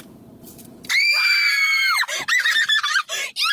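A young woman screaming in excitement. A loud, high-pitched shriek held for about a second starts about half a second in. It breaks into short squeals and giggles, and a last brief squeal comes at the end.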